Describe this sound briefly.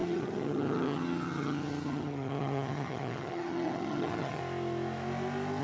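Modified Ford Capri burnout car's engine held at high revs with its rear tyres spinning, the revs dipping and climbing again over and over, over a hiss of spinning tyres.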